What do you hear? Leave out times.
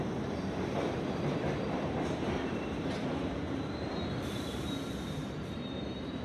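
New York City subway train running into a station and slowing along the platform, a steady rumble of wheels on rail with scattered clicks over the rail joints.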